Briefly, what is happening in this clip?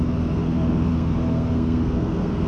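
Cessna 150's Continental O-200 four-cylinder engine and propeller running steadily in flight, heard inside the cockpit as a loud, even drone with airflow noise.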